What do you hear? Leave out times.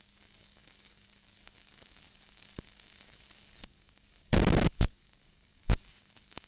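Hiss and a low hum from an old film print's soundtrack with scattered faint clicks.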